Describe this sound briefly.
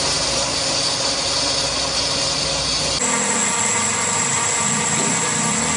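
Metal lathe running steadily with its chuck spinning a steel coupling plate, a constant mechanical hum with a high steady whine.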